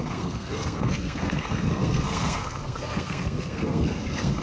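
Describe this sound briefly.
Double-bladed kayak paddle dipping and splashing in sea water as a kayak is paddled along, with water sloshing against the hull and wind buffeting the microphone.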